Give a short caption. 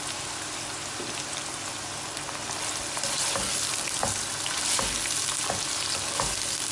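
Sliced onions sizzling in hot oil in a non-stick pan. A slotted spatula stirs them.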